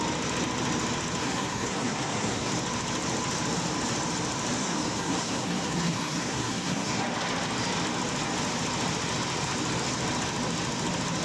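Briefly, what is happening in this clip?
Small single-cylinder diesel engine running steadily, belt-driving a multipurpose chopper whose rotor is shredding leafy branches fed into its hopper. The result is a loud, steady mechanical clatter with a high hum running through it.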